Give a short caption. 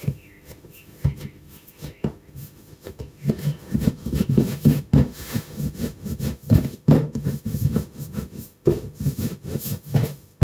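Hands kneading and rolling a large ball of pizza dough on a kitchen countertop: irregular soft thumps and pats of the dough pressed and pushed against the counter.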